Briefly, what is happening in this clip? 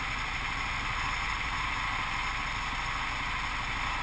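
Go-kart engine running with a steady, unbroken drone and hiss, holding nearly the same level and pitch throughout.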